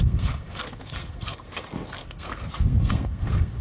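Goats close to the microphone: a quick, even run of crisp clicks, about five or six a second, with low rumbling near the start and again about three seconds in.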